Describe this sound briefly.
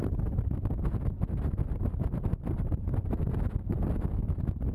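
Steady wind rush on the microphone over the running of a 2007 Honda VTX 1300C's V-twin engine at cruising speed.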